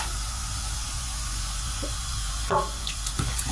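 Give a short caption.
Cumin and mustard seeds sizzling in hot oil in a frying pan, with a few sharp pops.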